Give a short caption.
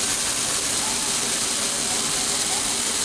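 Small electric motor driving plastic Lego Technic gears and a turntable: a steady mechanical whir with an even hum and a high hiss.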